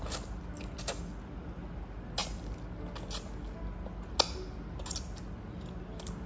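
Short wet smacks and clicks of a toddler slurping and chewing spaghetti, about half a dozen, spread irregularly over a low steady hum.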